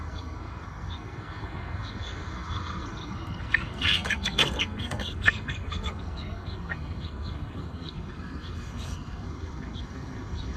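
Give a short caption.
Month-old chick and ducklings peeping: scattered short high chirps.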